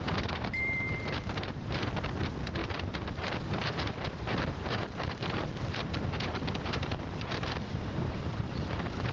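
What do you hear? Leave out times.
Wind buffeting the microphone over the running noise of a motorcycle tricycle on the move.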